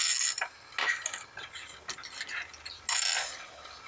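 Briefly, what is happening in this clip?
A small hand-spun top clattering against a grainy tabletop in short bursts.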